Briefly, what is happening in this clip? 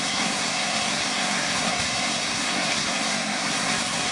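Kubota V2203 four-cylinder diesel engine running steadily at idle.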